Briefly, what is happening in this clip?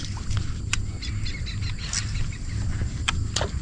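Water splashing and sloshing, with scattered sharp clicks and a steady low rumble underneath.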